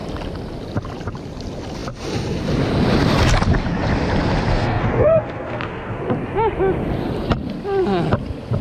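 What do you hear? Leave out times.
Ocean surf washing around a person wading through shallow water.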